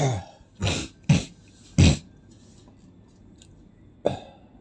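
A person coughing hard, clearing the throat: a run of five short, harsh coughs over about two seconds, then one more a little after four seconds.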